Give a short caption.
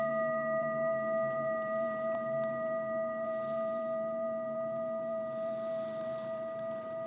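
Metal singing bowl ringing after a single strike, one steady tone with a few higher overtones, slowly fading, with a slow wavering beat.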